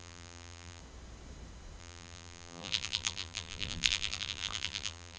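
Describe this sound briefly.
Computer keyboard typing.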